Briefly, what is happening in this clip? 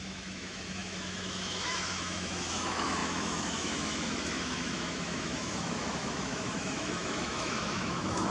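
Motor-vehicle noise.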